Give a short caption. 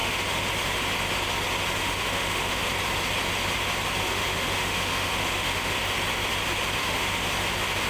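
Steady engine hum of a diesel-hauled commuter train standing with its engine idling, unchanging throughout, with no wheel or rail noise.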